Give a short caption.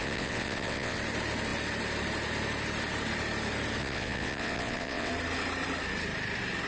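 Diesel farm machinery engine running steadily under load.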